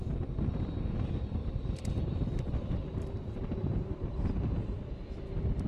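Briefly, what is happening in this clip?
Boeing 767-300 jet engines at takeoff thrust as the airliner starts its takeoff roll and rolls past close by: a deep rumble with a steady whine.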